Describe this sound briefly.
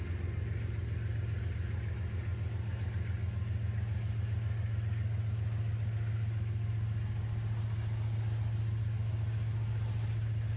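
Diesel-electric freight locomotives running with a steady, deep engine drone and a fast low pulse.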